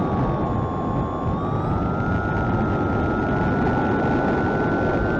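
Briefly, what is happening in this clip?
Electric motor and propeller of an AR Pro 1000 flying wing heard from its onboard camera, a whine over heavy wind rush; the whine's pitch dips, climbs and steps with the throttle.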